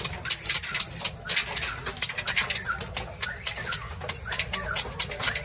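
Knife scraping the scales off a large fish on a wooden chopping block: a rapid run of sharp scratchy strokes, about four a second.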